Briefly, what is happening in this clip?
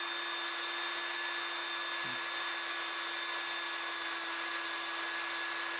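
Electric drill spinning a spring-loaded cylinder hone in the oiled bore of a Briggs & Stratton single cylinder, knocking the glaze off a rough cylinder wall.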